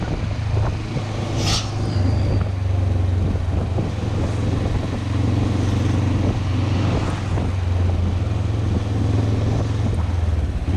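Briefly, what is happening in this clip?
Motorcycle engine running while the bike is ridden, its note shifting as the rider changes speed, under steady wind and road noise.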